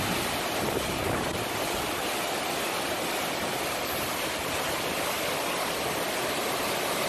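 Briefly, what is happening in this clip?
Rollover car wash gantry at work: rotating brushes and water spray scrubbing a car, a steady rushing wash noise.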